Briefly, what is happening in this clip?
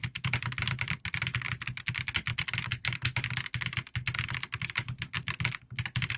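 Typing sound test on a Wuque Studio Freya aluminium mechanical keyboard with Gateron Unicorn linear switches and PCB foam.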